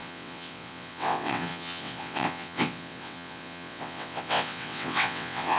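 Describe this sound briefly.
Pages of a Shutterfly hardcover photo book being turned by hand.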